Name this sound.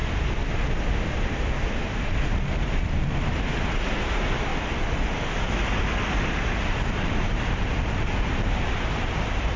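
rain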